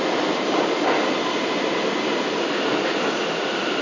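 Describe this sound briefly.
R179 subway car running on the rails, a steady rumble and rattle of wheels and car body, pulling into a station.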